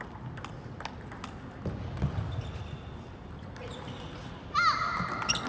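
Table tennis rally: the ball clicking off bats and table, a hit every third of a second or so for a few seconds. About four seconds in there is a sudden loud, high-pitched sound.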